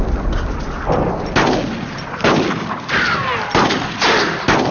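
A low rumble fading away, then a string of about five single gunshots, each sharp with a short echoing tail, spaced unevenly, with a falling whine between two of them.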